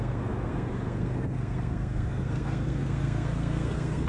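Motorcycle engine running steadily while riding, a low even drone under steady rushing road and wind noise.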